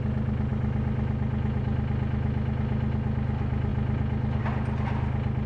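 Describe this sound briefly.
Komatsu WA20-2E wheel loader's 1,200 cc three-cylinder diesel engine (3D78AE) idling steadily.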